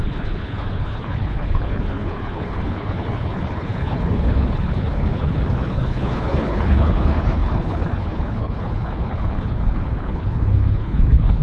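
Street traffic noise: cars driving past while a Bombardier E-class tram rolls slowly along the street track, with a heavy low rumble and no distinct tones.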